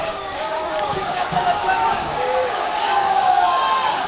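Live arena audience, many voices shouting and chattering over one another.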